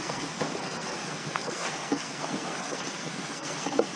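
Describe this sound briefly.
Steady rush of water flowing over the limestone cascades and pools of a waterfall.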